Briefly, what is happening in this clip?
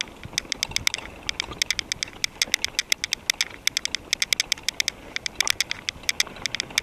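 Mountain bike rattling over a rough dirt trail: a dense, irregular run of sharp clicks and knocks as the bike's parts shake over the ground.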